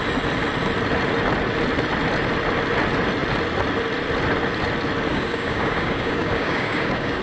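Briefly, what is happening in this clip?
Wind and tyre-on-road noise picked up by a camera on a moving road bicycle.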